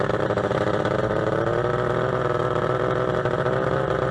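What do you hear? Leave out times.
45 hp two-stroke boat engine running hard under way, heard from on board, its revs rising and falling several times.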